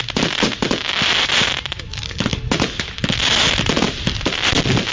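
Firework cakes going off in a rapid, continuous barrage of bangs with crackle throughout.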